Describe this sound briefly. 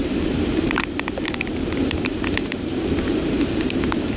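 Heavy rain falling steadily.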